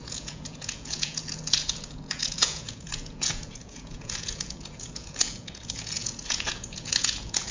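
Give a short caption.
Clear plastic wrapping around a stack of trading cards crinkling and crackling in quick, irregular bursts as fingers work the wrapped stack out of a cardboard sleeve.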